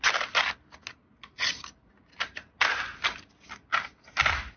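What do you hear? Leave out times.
Hard plastic case of CK LaYZr tungsten electrodes being handled and opened.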